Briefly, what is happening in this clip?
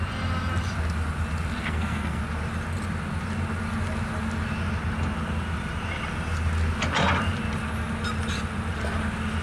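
CAT 320D RR excavator's diesel engine running steadily at work, with three sharp clanks.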